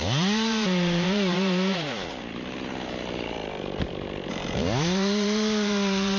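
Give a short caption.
Two-stroke chainsaw cutting wood, revved to full throttle in about six runs, its pitch sagging and recovering under load during the cuts and falling back toward idle between them.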